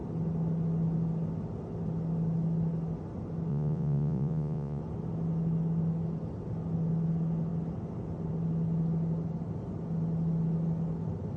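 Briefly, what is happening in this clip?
Cabin drone of a Piper Cheyenne's twin turboprop engines and propellers in flight.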